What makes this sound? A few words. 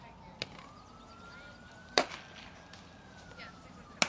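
softball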